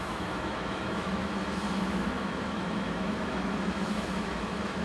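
Large car elevator cab travelling in its shaft: a steady running drone with a constant low hum.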